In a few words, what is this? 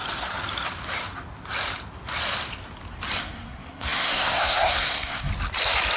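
RC car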